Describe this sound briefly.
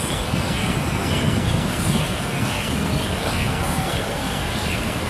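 Outdoor ambience.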